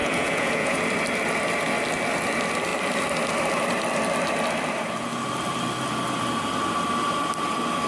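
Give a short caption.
Small electric water pumps of radio-controlled model fire trucks running steadily, a dense mechanical whir, as they drive jets of water.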